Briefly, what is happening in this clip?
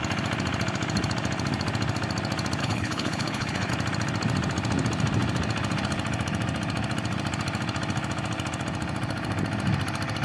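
Kubota RD85 single-cylinder diesel engine of a Quick G1000 two-wheel hand tractor running steadily under load as it pulls a harrow through a flooded rice paddy, with a rapid even chugging.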